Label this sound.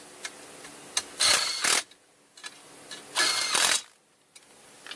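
cordless driver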